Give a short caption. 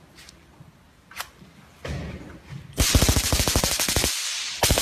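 Flashlight-style stun gun arcing across its electrodes.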